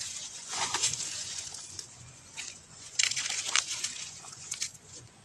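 Dry bamboo leaf litter crunching and crackling underfoot as a person steps through it: a few separate crunches, the loudest about three and a half seconds in.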